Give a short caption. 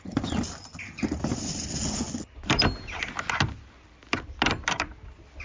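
Steady rush of running water with a low hum under it and birds chirping.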